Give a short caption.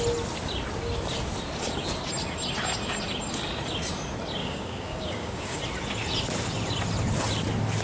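Outdoor ambience with birds calling.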